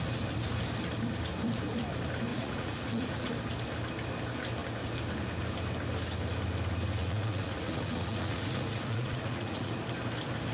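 Coconut milk simmering around fish in a steel pan on a gas stove, a steady hiss with a low hum beneath; a few soft taps and plops about one to three seconds in as long green chili peppers are dropped in.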